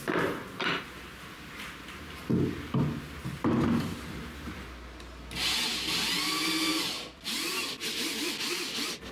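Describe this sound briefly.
Corded electric drill/driver driving screws to mount metal ball-bearing drawer slides, in three short runs whose pitch rises and falls as the trigger is worked.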